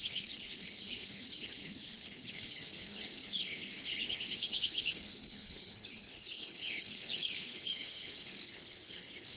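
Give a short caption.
Chorus of crickets and other insects.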